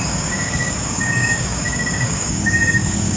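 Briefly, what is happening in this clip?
Outdoor evening insect chorus.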